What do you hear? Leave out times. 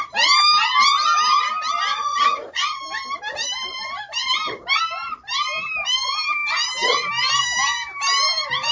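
A litter of three-week-old Mioritic Shepherd puppies whining and squealing together at feeding time.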